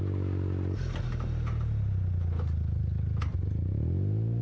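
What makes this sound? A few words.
buggy engine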